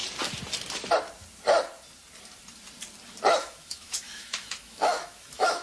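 A dog barking: five loud barks in two pairs and a single, spaced unevenly about half a second to a second and a half apart.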